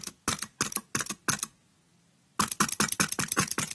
Sound effects > Other mechanisms, engines, machines
Garvey Stamper.1970s
Genuine Garvey ink price stamper from the 1970's. Used extensively in grocery stores until UPC scanning took over. First sounds are the stamper being compressed and released, then the iconic sound of a stamper on food cans. AT 2035 into an SD Mixpre6.
1960s, 1970s, garvey, grocery, ink, ink-price-stamper, price, stamper